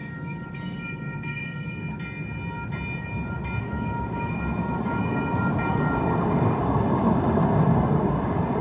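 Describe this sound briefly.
Siemens-Duewag U2A light rail car approaching a street crossing.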